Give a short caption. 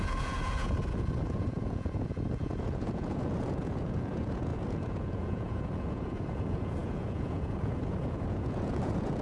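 Locomotive horn sounding one long multi-note chord over the rumble of a passing train.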